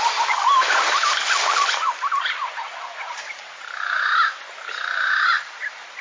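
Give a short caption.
Birds calling in the tree canopy: short whistled calls over a hissy forest background.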